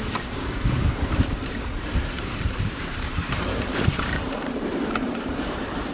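Wind buffeting the camera microphone and mountain bike tyres rolling over a dirt trail, with a few light clicks and rattles from the bike. The low rumble eases about two-thirds of the way through.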